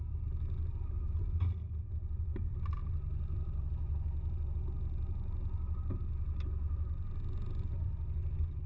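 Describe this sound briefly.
A rigid inflatable boat's engine running under way over a heavy low rumble.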